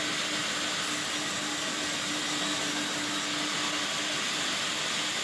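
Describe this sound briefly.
Vertical band saw for round logs running steadily while cutting a log fed along its carriage: an even hiss with a constant low hum underneath.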